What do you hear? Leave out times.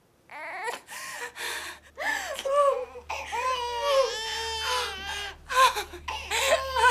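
A woman in labour gasping, panting and crying out in pain.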